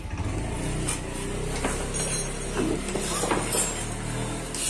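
Several sharp clicks and knocks as the plastic front body panel of a Honda Vario 150 scooter is handled, over a low vehicle engine rumble that fades about one and a half seconds in and drops further past the middle.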